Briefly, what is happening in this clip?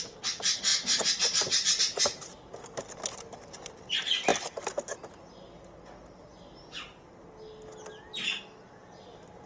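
Young white doves in a wire cage, with several bursts of rapid wing fluttering and feather rustling.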